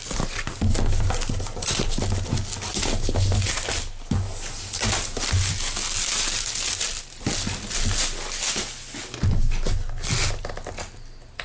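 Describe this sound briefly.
Plastic shrink-wrap being torn and crinkled off a boxed product, crackling irregularly, with a few dull knocks as the box is handled.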